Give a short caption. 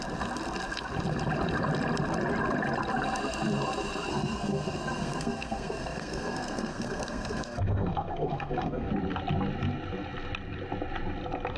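Underwater sound from a diving camera.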